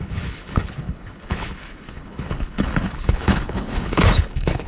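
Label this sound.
footsteps in snow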